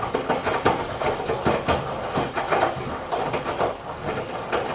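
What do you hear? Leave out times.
Miele W1 front-loading washing machine's drum turning wet laundry during a 90 °C wash with extra water (Water Plus): clothes flopping and water sloshing in an uneven run of soft knocks.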